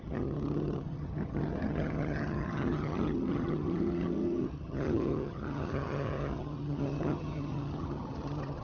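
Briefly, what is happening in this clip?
Motocross bike engine revving up and falling off again and again as the rider accelerates and shuts off around the track, with wind rushing on the microphone and a few knocks from the bike.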